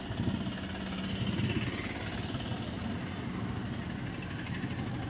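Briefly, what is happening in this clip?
Roadside traffic on a wet road: vehicles passing with a steady low rumble and tyre noise.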